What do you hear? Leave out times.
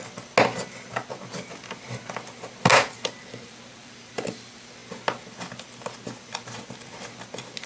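Small, irregular clicks and taps of a screwdriver working the screws of an Abu Garcia baitcasting reel and of the reel being handled, with a faint steady low hum under them.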